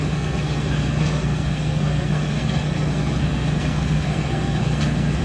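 An engine running steadily at constant speed, an even low drone with no change in pitch.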